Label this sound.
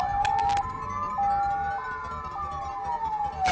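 siren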